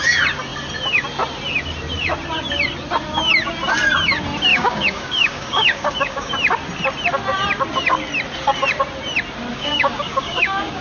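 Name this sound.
chicken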